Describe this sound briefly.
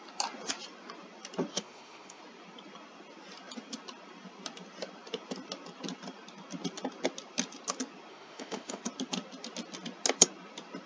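Typing on a computer keyboard: irregular runs of quick keystroke clicks with short pauses between words.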